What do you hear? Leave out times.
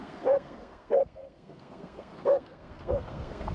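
Surf washing in over a pebble beach, a steady rush of small waves.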